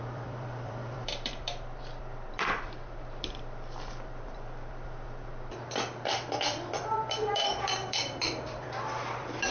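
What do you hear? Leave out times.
Tempura batter being made in a glass mixing bowl.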